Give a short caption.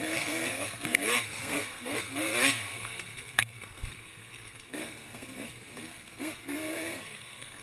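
Dirt bike engine revving up and down over and over as the throttle is opened and closed, its pitch rising and falling in short surges. A few sharp knocks stand out along the way.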